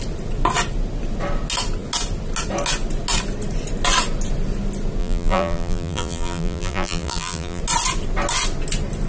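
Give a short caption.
Metal spoon scraping and clinking against a ceramic plate as food is scooped up, in irregular clusters of sharp clicks.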